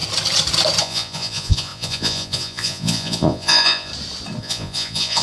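A utensil stirring a thick sugar, melted chocolate and butter mixture in a glass bowl, scraping and clicking against the glass, with one sharp ringing clink on the glass a little past halfway.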